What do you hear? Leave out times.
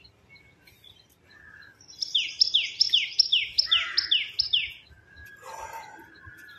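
Birds calling.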